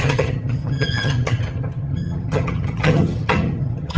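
Hydraulic floor jack being pumped up under a riding mower's front axle: a series of separate metallic clicks and knocks, with two short high squeaks about one and two seconds in, over a steady low hum.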